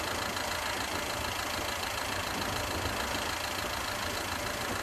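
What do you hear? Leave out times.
A vehicle engine idling steadily, a continuous low rumble.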